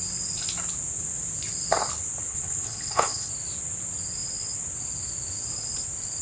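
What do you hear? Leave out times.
Steady chorus of insects.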